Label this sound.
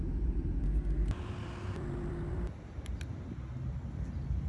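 car engine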